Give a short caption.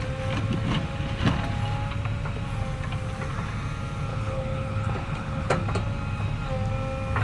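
A JCB 3DX backhoe loader's diesel engine running under load with a steady hydraulic whine as the backhoe arm digs.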